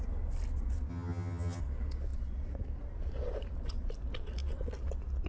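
Close-miked eating of a soft chilled bun with a chocolate filling: plastic film crinkling as the bun is lifted off, then a bite and chewing with many small mouth clicks. A steady low hum runs underneath.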